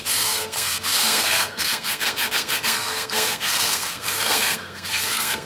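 Cloth pad rubbed briskly back and forth over the old shellac finish of a wooden chest lid, a scratchy hiss of about three strokes a second that stops a little before the end.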